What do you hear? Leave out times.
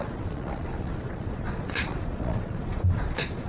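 Goat hoof trimming: about nine sharp snips and clicks at irregular intervals, with two dull thumps.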